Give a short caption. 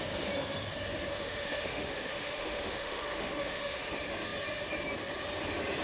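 Locomotive horn (Nathan K5HL airhorn on a CP ES44AC) blowing a long blast, a short blast and another long blast for the grade crossing, with the diesel locomotive's rumble underneath.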